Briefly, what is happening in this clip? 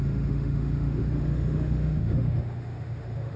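Motorcycle engine running while riding along.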